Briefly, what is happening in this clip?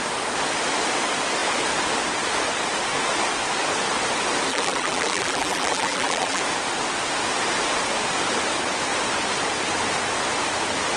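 Fast, churning river water rushing steadily.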